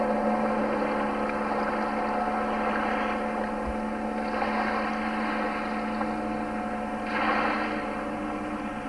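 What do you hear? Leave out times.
Motorboat engine towing a water-skier, running at a steady pitch and slowly fading as the boat draws away.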